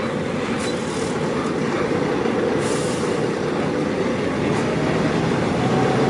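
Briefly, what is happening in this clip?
A steady low mechanical drone that grows slowly louder, with a few sharp clinks as an aluminium stepladder is lifted up out of a manhole, and two short hisses later on.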